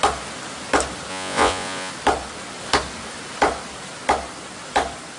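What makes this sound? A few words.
chopping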